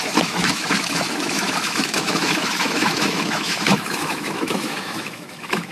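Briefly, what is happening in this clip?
Pool water splashing and sloshing as a Great Pyrenees dog plays in it, with frequent short splashes over a steady trickling.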